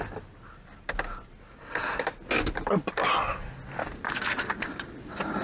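Scattered clicks, knocks and rustling of someone moving about inside a Peugeot 206: the handbrake being released and the person getting out of the car.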